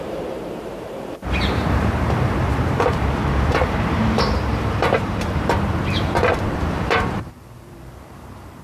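Outdoor ambience: a steady low rumble with short bird chirps scattered through it. It cuts in suddenly about one and a half seconds in, after a fading wash of noise, and gives way to quiet room tone near the end.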